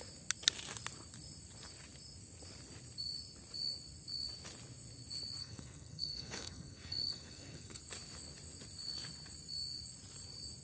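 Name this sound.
footsteps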